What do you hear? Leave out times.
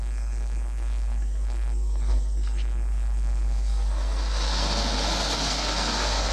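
Ground fountain firework spraying sparks.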